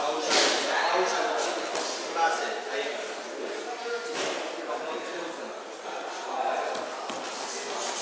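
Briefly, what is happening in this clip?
Boxing gloves landing punches in a sparring bout: scattered sharp thuds and slaps.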